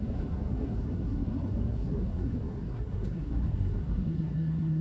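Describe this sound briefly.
Boeing 737-700 heard from inside the cabin while taxiing, its CFM56 engines at idle under a steady low rumble.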